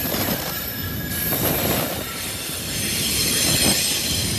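Double-stack intermodal freight train rolling past: a steady rumble of wheels on the rails with a high, thin wheel squeal over it.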